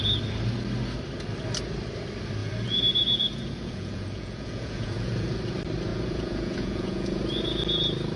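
Street traffic with motor vehicle engines running in a steady low rumble. Short bursts of rapid high beeping come three times over it.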